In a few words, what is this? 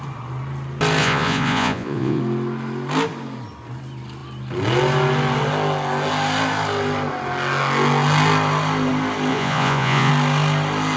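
monster truck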